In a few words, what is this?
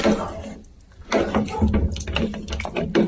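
liquid in pan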